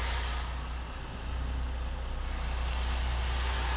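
MAN lorry's diesel engine running at low speed with a steady low drone as the truck creeps through a tight turn, dipping briefly about a second in.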